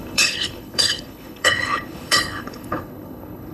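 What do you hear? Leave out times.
Metal spoon clinking and scraping against a ceramic plate.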